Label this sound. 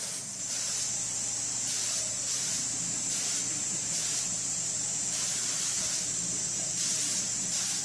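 spray gun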